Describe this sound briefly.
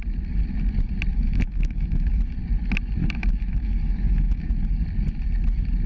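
Bicycle ridden along a dirt forest trail: a steady low rumble from wind and vibration on the microphone, with frequent clicks and rattles as the bike goes over bumps.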